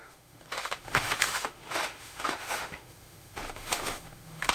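Carded Hot Wheels cars in plastic blister packs being handled and pulled from a cardboard case: a series of short, irregular rustles and crinkles of plastic and card.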